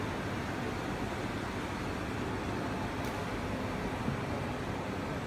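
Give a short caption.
Steady, even running noise of an ABS-PC plastic sheet extrusion line in operation.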